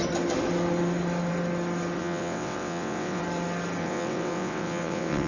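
Hydraulic power unit of a three-ram scrap baler running: an electric motor and hydraulic pump giving a steady hum.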